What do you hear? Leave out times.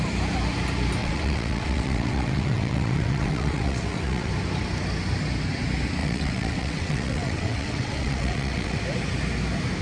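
Outdoor crowd and engine noise: voices talking in the background over a steady low engine hum.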